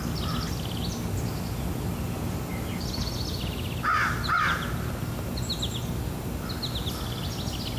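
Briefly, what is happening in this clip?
Several small birds singing and chirping over a steady low background noise.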